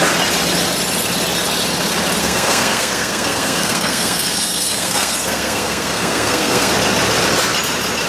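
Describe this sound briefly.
Loud, steady din of steel wire and rod processing machinery running in a metalworking factory, with no pauses.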